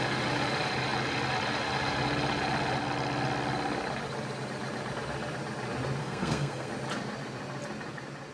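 Milling machine running, its 12 mm end mill cutting a flat across a metal part: a steady motor hum under a dense cutting hiss. There is a sharp click about six and a half seconds in, and the sound fades near the end.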